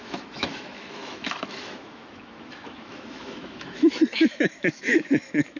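A caravan cassette toilet being emptied: a few clicks and knocks as it is handled, then liquid glugging out in quick pulses for about two seconds near the end.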